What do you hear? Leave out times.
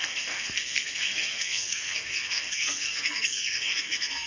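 Swiftlets chirping in a swiftlet house: a dense, continuous high twittering.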